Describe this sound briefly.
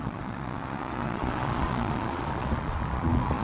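McLaren 570S's twin-turbo V8 pulling away and accelerating.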